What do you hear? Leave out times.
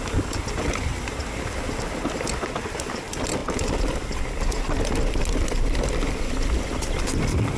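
Mountain bike rolling fast down a rough dirt and stone singletrack: tyre noise over the ground, with the bike rattling and knocking over bumps and wind on the microphone.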